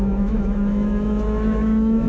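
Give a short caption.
Honda Civic Type R EP3's tuned K20A2 four-cylinder engine with a full 63 mm exhaust, heard from inside the cabin at full throttle on track.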